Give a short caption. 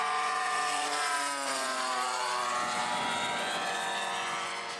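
Two radio-controlled model airplane engines, a nitro glow engine and a large gasoline engine, running hard in a pylon race, their two engine notes overlapping.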